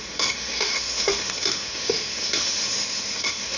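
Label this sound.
stirring pan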